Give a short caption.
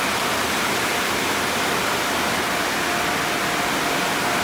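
Conveyor car wash tunnel running: a steady rush of spraying water and machinery, with a thin steady whine through it.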